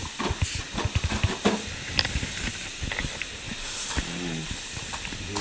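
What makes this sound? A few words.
rummaging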